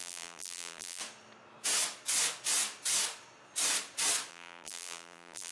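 Compressed-air spray gun spraying primer in short hissing bursts, two to four in quick succession, then a brief pause before the next group.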